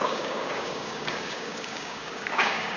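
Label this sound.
taps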